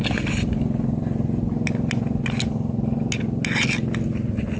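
Sharp metallic clicks and short scrapes of pliers working a hooked minnow lure free from a fish, heard irregularly over a steady low rumble.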